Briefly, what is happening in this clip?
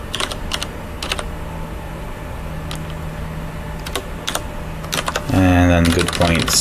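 Computer keyboard typing: irregular single keystrokes, spaced apart, as a word is typed, corrected and finished.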